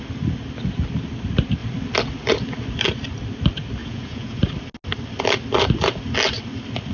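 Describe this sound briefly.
Moluccan cockatoo crunching and shredding butternut squash with its beak.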